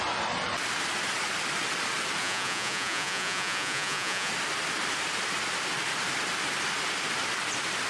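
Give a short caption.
Steady rush of a stepped waterfall cascading over rock ledges into a river pool.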